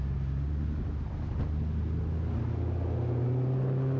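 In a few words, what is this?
outboard motor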